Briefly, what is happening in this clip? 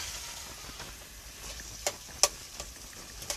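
Metal spatula stirring cooked pumpkin sabzi in an aluminium pot over a faint sizzle, with a few sharp clicks of the spatula against the pot's side.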